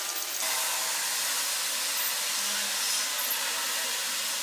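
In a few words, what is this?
hiss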